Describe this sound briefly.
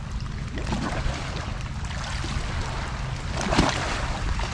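Wind rumbling on the microphone, with small waves washing against the base of a concrete walkway.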